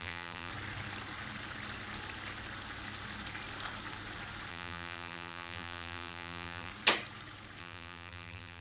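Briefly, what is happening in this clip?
Chilli sambal simmering faintly in a wok while a utensil stirs and scrapes through it.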